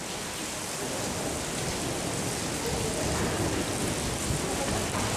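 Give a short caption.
Heavy rain pouring onto a stone-paved courtyard: a loud, steady hiss of downpour.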